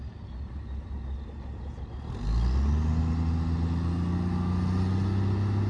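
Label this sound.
dump truck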